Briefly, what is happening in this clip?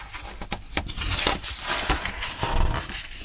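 A page of a picture book being turned close to the microphone: paper rustling and hands sliding over the page.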